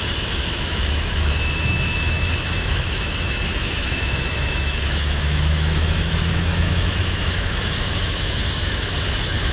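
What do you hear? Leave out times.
Freight train cars rolling past: a steady roar of steel wheels on rail.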